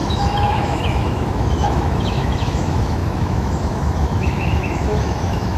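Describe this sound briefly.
Outdoor ambience: scattered short bird chirps and calls over a steady low rumble.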